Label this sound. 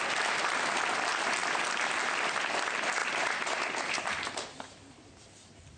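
applause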